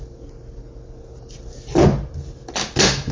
Sound effects > Objects / House appliances
OBJCont-Samsung Galaxy Smartphone, CU Toolbox, Unlatch, Open, Close, Latch Nicholas Judy TDC
A toolbox unlatch, open, close and latch.
open, latch, Phone-recording, foley, unlatch, toolbox, close